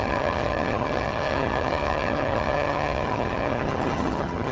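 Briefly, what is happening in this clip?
Hankai Tramway Mo161's nose-suspended traction motors and gearing whining as the tram runs, heard from the driver's cab.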